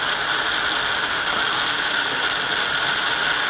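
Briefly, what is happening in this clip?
Dense crackling of many distant New Year's Eve fireworks going off at once, blending into a steady, even hiss.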